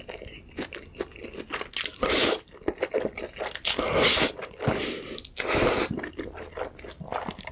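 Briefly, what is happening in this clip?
Close-miked eating of sauce-coated instant noodles.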